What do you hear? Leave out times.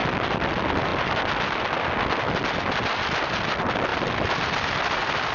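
Steady wind buffeting the microphone, over surf breaking on the beach.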